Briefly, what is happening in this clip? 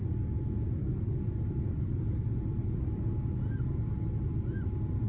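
Steady low roar of a Boeing 787-9's cabin during the climb after takeoff: its Rolls-Royce Trent 1000 engines and airflow over the fuselage heard from a window seat over the wing, with a faint high steady tone running through it.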